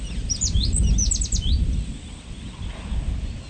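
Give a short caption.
Countryside ambience.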